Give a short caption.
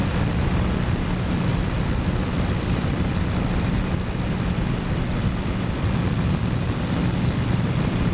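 Steady drone of a light high-wing aircraft's propeller engine heard from inside the cabin, under a constant rushing noise.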